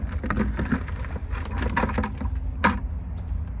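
Aged manure with straw tipped from a plastic bucket into a plastic plant pot: irregular rustling and scattered knocks, with a sharper knock near three seconds.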